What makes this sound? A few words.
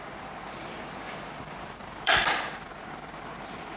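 ruler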